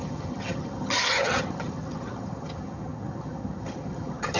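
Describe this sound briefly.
Steel masonry trowel scraping wet mortar across a stone slab.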